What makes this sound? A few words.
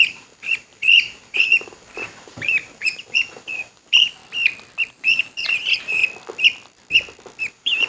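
budgie chick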